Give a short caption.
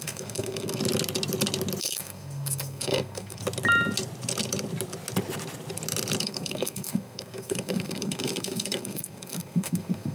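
Small screwdriver and fingers working on a plastic 1/16-scale RC truck chassis, taking out the leaf-spring screws: scattered light clicks, ticks and scrapes of screws and plastic parts.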